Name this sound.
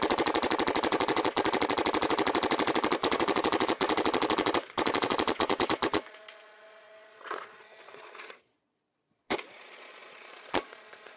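paintball marker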